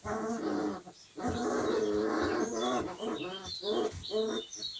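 Dogo Argentino puppies about 25 days old vocalizing as they play-fight: drawn-out squealing growls, the longest from about one and a half seconds in, then a run of shorter yaps and whines.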